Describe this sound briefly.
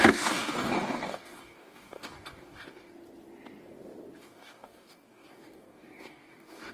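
Snow shovel pushing through wet snow.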